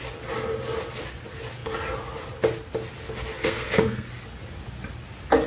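Shaving brush scrubbing lather onto a stubbled face: faint soft swishing strokes, with a few brief louder scrubs about two and a half, three and a half and five seconds in.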